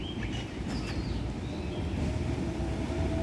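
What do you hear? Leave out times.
Hong Kong Peak Tram fifth-generation funicular car running past on its rails: a steady low rumble of wheels on track.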